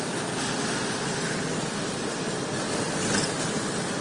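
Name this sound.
car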